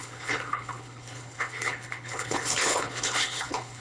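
Gold chain necklace jangling and clinking in the hand as it is picked up and handled, in a string of short light clicks and rustles that are busiest about three seconds in.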